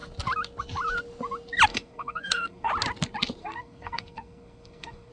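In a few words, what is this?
guinea pig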